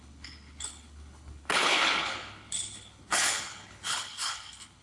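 Cordless impact driver running bolts tight: one long burst of hammering, then four shorter bursts as the bolts seat.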